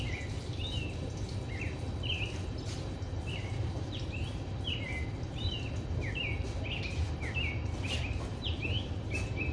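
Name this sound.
garden hose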